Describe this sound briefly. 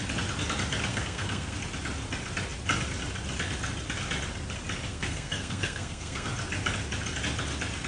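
Hamster running in a large exercise wheel: faint, fast, continuous ticking and pattering of its feet on the wheel and the wheel turning.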